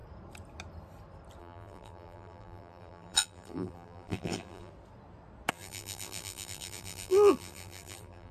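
Palms rubbed briskly together, a fast scratchy swishing of about eight strokes a second for a little over two seconds, with a short hum that rises and falls partway through. Before it, a few isolated clicks and short mouth sounds while a mouthful of food is chewed.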